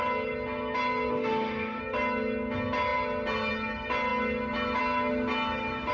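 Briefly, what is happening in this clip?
Church bells ringing in full plenum, all swinging together, their strikes overlapping in a steady, uneven cascade over a sustained ringing hum.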